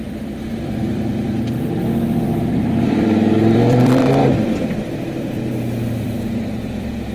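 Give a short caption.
Turbocharged Chevrolet Silverado's engine and lightning-style double-exit exhaust, heard from inside the cab. It speeds up briefly, eases back to a steady cruise.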